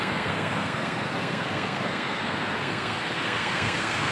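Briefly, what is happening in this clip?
Ocean surf breaking and washing up the beach, a steady rushing noise, with wind buffeting the microphone.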